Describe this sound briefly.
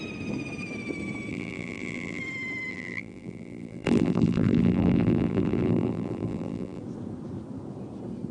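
Japanese aerial firework shells (No. 5, about 15 cm) fired one at a time.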